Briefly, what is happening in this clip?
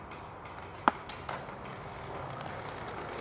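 Skateboard wheels rolling on concrete, broken by several sharp clacks of the board's tail popping and landing.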